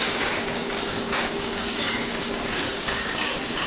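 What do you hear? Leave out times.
PVC label production line running.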